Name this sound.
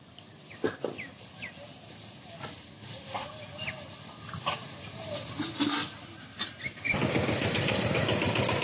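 engine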